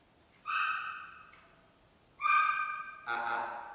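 A dog whining: two short high-pitched whines, then a lower, rougher vocal sound near the end.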